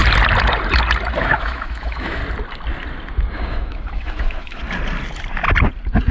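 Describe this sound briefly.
Seawater rushing, splashing and gurgling over a surfboard's deck right at a board-mounted camera, loud and continuous with irregular sharp slaps and a low rumble of water buffeting the microphone.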